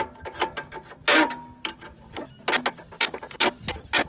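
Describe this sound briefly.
Hand wrench working bolts on a tractor's hydraulic valve: a long run of sharp metal clicks and clinks.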